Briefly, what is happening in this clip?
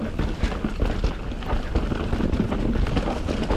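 Mountain bike (a 2023 Ibis Ripmo V2S) running down a dirt downhill trail. Wind buffets the microphone over the tyre noise, and the bike rattles over the bumps with frequent clicks and knocks.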